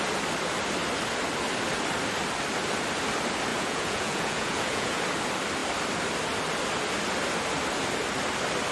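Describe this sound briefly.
Waterfall.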